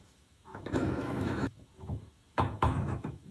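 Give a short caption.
Handling noise: a series of about five rubbing, scraping strokes, the last ones loudest.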